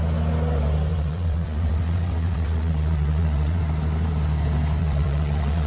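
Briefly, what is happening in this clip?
Komatsu bulldozer's diesel engine running steadily.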